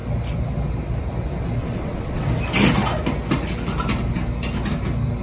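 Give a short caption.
Automatic vent damper motor on a gas boiler's flue running faintly as it drives the damper open, a low steady hum with scattered small clicks.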